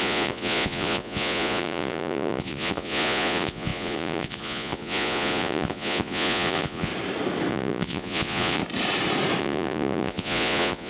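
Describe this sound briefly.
500-gram fireworks cake, World Class Fireworks' 'Great American Celebration', firing.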